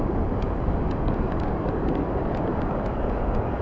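Steady rush of a fast, turbulent river, its water churning and splashing below.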